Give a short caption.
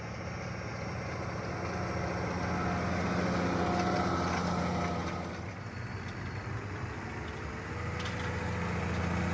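Claas Axion 850 tractor's six-cylinder diesel engine running steadily under load while pulling a soil cultivator. Its deep hum swells and fades as the tractor passes, with a few sudden jumps in level.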